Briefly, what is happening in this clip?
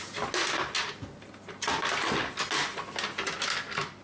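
Screwdriver turning screws into a plastic washing-machine door ring: long runs of rapid clicking and plastic rattling, pausing briefly a few times.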